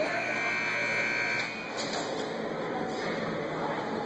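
Ice rink buzzer sounding one steady tone for about a second and a half just after the start, over the chatter and bustle of the arena.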